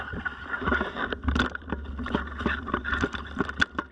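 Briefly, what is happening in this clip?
Mountain bike ridden along a bumpy dirt forest trail: constant wind rumble on the microphone with tyre noise, and frequent clattering knocks as the bike rattles over roots and bumps.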